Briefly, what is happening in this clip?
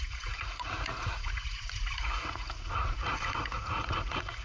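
Sloshing and splashing of someone wading through shallow, muddy water, with many scattered sharp splashes and drips and rain falling on the water. A steady low rumble runs underneath.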